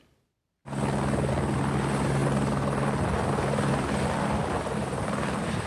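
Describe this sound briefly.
Airbus H125 single-turbine helicopter hovering close by: steady rotor noise with a low drone and a thin high whine.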